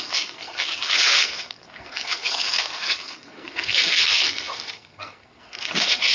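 Clear plastic bag around a solar charge controller crinkling as it is handled, in about four short bursts of rustling.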